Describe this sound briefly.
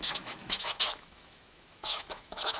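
Marker pen writing in quick scratchy strokes as lettering is handwritten.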